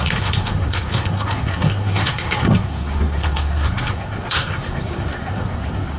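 Small plastic clicks and rattles of a two-part waterproof circular cable connector being twisted and pulled apart by hand, with one sharper click about four seconds in.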